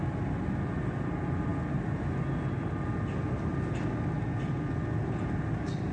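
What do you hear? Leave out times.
Large car ferry MV Isle of Lewis running her engines while berthed.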